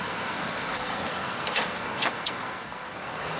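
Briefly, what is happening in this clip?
Irregular metallic clinks and clicks of small hand tools and metal parts being handled, over a steady background hiss.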